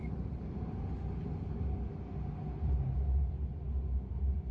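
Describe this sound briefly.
MTR Tung Chung line A-Train (Adtranz-CAF electric multiple unit) running through a tunnel, heard from inside the carriage: a steady rumble of wheels on rail with a motor whine.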